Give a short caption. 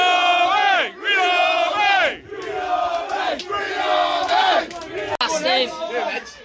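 Football supporters chanting and shouting together in celebration, loud repeated rhythmic phrases from many voices.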